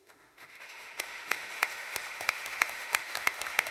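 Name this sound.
applause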